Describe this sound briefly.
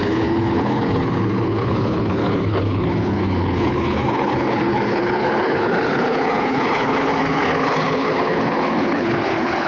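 Several dirt-track race car engines running hard around the oval, their pitches overlapping and rising and falling slowly as the cars pass and go away.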